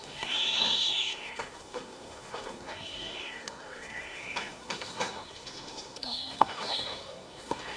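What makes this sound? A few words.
animal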